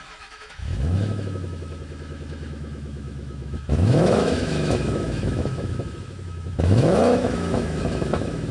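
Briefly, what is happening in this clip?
2011–2014 Ford Mustang GT's 5.0 V8 through a Borla Touring exhaust.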